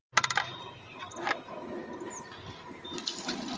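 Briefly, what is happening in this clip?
Oil sizzling and crackling under a patty frying on a large flat griddle (tawa), with scattered small pops.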